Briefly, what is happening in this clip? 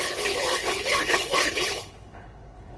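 Metal spatula scraping across the inside of an empty, dry wok, a rasping metal-on-metal sound.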